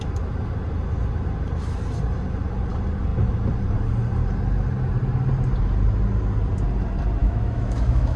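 Steady low rumble of engine and road noise inside the cabin of a moving 2022 Infiniti QX50. A low engine hum grows slightly louder about halfway through.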